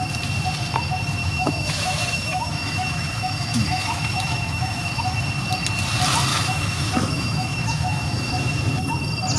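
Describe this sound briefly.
Outdoor forest ambience: a steady high-pitched drone, typical of insects.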